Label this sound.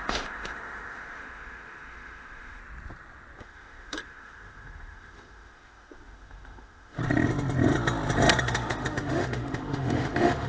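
motorcycle engine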